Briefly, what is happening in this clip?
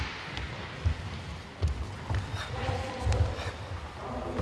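Stocking feet stepping and stamping on a wooden sports-hall floor during kung fu sparring footwork: irregular dull thuds that echo in the large hall.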